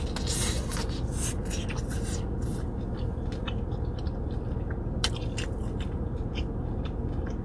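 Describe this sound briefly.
A person chewing and biting into birria tacos dipped in consommé, with scattered short crunches and crackles over a steady low hum.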